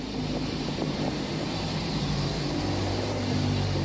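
A steady low motor drone with a rushing hiss over it, its pitch shifting slightly.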